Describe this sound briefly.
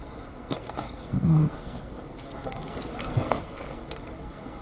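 A person chewing a mouthful of battered, deep-fried pizza crunch: scattered small crunches and mouth clicks.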